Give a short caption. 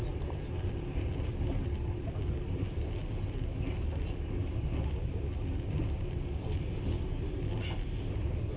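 Passenger train running at speed, heard from inside the carriage as a steady low rumble of wheels and running gear.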